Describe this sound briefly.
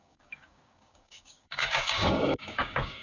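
A run of close-up kitchen preparation sounds. A serrated bread knife cuts through soft white bread, and utensils and bowls click, knock and scrape.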